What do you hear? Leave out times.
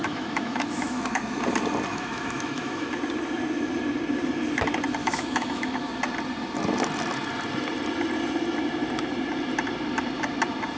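Black & Decker drip coffee maker running a cleaning brew of white vinegar: steady gurgling and bubbling as the heater pushes the liquid up through the machine, with a few louder spurts now and then.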